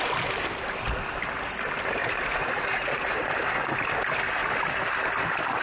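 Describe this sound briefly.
Running river water, a steady rushing and gurgling.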